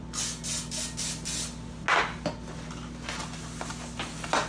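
Several short hissing bursts of aerosol non-stick cooking spray (Pam) sprayed into an aluminium round cake pan, followed about two seconds in by a sharp knock.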